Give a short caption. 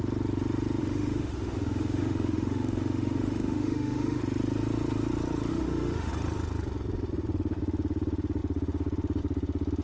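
Off-road vehicle engine, a dirt bike or ATV, running loud and steady at a nearly constant pitch.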